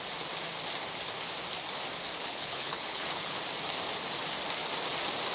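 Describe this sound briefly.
Heavy rain falling on the street and nearby surfaces, a dense steady hiss with many close drops ticking, slowly growing louder.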